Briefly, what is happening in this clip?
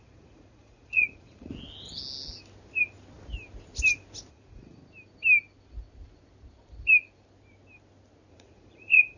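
Small songbirds calling.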